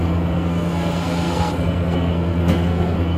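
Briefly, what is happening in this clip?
Steady low machine hum made of several even low tones.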